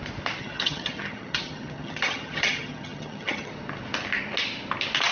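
Thin clear plastic food packaging crackling and clicking as it is handled and opened: a string of irregular sharp crinkles, the loudest near the end.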